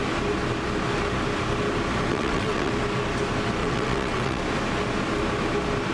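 Steady drone of a running vehicle heard from inside it, with a constant hum running underneath.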